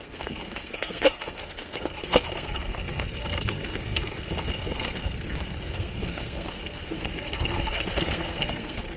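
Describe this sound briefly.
Downhill mountain bike rolling over a rocky dirt trail.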